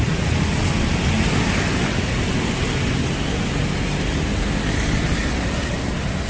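Passing road traffic, cars and motor scooters, as a steady low rumble.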